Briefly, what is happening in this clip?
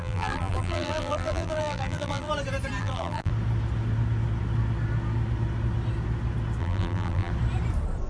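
Passengers' voices inside a moving minibus over the steady low rumble of its engine and road noise.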